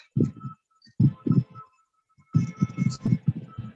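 Acoustic guitar played in short, muted, percussive strokes: a string of low thumps, sparse at first and quickening into a dense run about two and a half seconds in.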